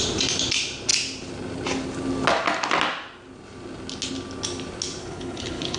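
Small hand tools and loose metal hardware being handled in a plastic tool kit: a string of sharp clicks and light clatters, busiest about two and a half seconds in, then a few scattered clicks.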